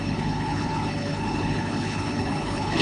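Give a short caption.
JCB 3DX backhoe loader's diesel engine running steadily under load with a steady whine, as the backhoe bucket digs into stony earth. Several sharp knocks and scrapes come from the bucket working the soil.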